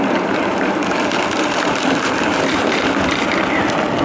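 Steady riding noise from a bicycle on rough, cracked asphalt: tyres rolling with wind across the microphone, and faint small clicks and rattles throughout.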